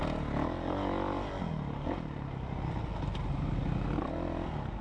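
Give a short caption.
Dirt bike engine at race pace, heard close from the bike itself, its pitch repeatedly rising and falling as the throttle opens and closes over the course.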